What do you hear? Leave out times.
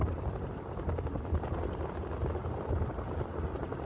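Wind and road noise of a moving vehicle heard from inside, a steady low rumble with a few knocks and jolts from the road.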